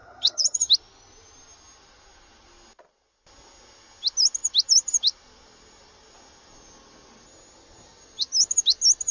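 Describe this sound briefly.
Cinereous tit singing loudly.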